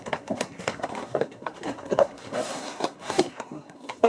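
Stiff clear plastic action-figure packaging being handled, giving irregular crackles, clicks and scrapes, with a louder cluster near the end.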